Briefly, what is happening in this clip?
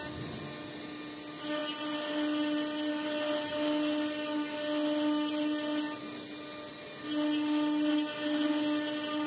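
CNC router spindle running with a steady high whine as its bit engraves into blue melamine-faced particleboard.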